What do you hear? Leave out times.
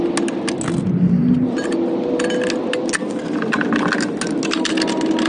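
Needle-nose pliers clicking and clinking against the steel rear brake pedal linkage and spring of a small motorcycle.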